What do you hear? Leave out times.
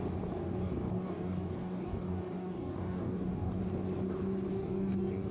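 Engine of the small ferry boat Wakato-maru No. 18 running steadily.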